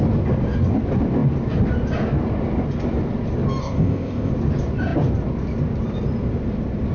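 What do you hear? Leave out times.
Running noise of a JR West 117 series electric train heard from inside the car: a steady rumble with a constant hum, and wheels clicking over rail joints.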